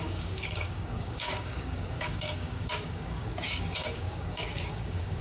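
Plastic spatula stirring chopped tomato into ridge gourd and onion in a nonstick pan, giving irregular sharp scrapes and taps against the pan, about one or two a second, over the vegetables frying gently in oil.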